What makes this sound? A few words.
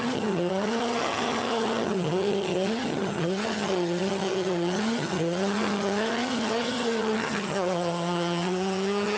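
UTV engine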